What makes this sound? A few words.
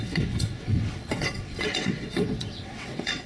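wheel wrench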